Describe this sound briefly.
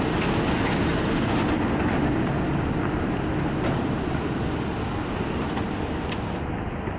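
Scania K420 double-decker coach's diesel engine running as the coach accelerates past, with a rising whine, loudest as it passes close and fading as it pulls away.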